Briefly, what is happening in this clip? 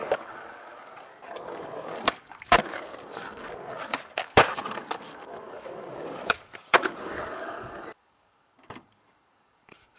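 Skateboard rolling on asphalt.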